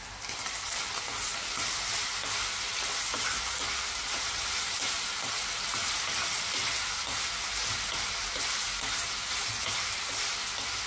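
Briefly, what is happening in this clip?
Diced pork sizzling in a nonstick frying pan as its soy-based sauce boils down, with a wooden spoon stirring and scraping the pieces around the pan in small clicks and scrapes.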